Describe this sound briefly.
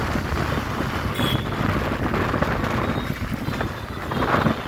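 Busy road traffic.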